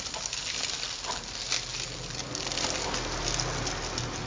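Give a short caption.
Blended chili paste sizzling as it sautés in hot oil in a wok, with a slotted spatula stirring and now and then scraping and clicking against the pan.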